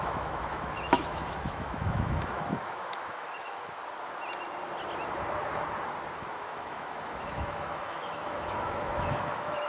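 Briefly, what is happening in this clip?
Hoofbeats of a pony cantering under a rider on sand arena footing.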